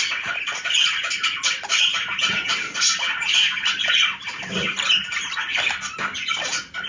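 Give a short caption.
Pet budgerigars chirping and chattering continuously, a rapid stream of short, sharp notes.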